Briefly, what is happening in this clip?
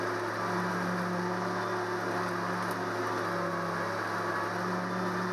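New Holland Boomer 50 compact tractor's diesel engine running steadily at working speed, driving a PTO-powered three-blade Sidetrax SM150 rotary cutter that mulches tall grass and brush.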